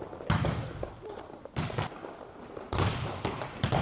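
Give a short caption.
Volleyballs being hand-spiked and bouncing on a hard gym floor.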